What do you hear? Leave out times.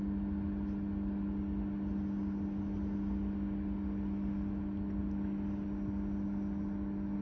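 Škoda Class 362 electric locomotive standing at rest, giving off a steady electrical hum: two strong low tones with fainter ones above, unchanging throughout.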